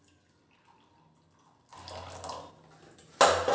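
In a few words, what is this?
water pouring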